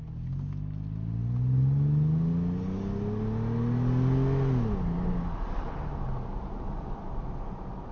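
Toyota 4Runner 4.0-litre V6 through a Borla S-Type stainless cat-back exhaust, heard from the cabin, accelerating hard. Its note climbs steadily for about four seconds, then drops away sharply. After that comes an uneven rushing of wind and road noise.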